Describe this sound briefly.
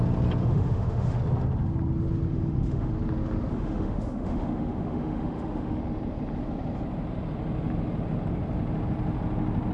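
Diesel engine of a 2013 Freightliner crane truck running, its speed rising and falling several times.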